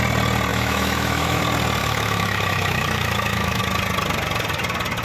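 Swaraj 744 tractor's three-cylinder diesel engine running steadily under heavy load, pulling a fully loaded sand trolley.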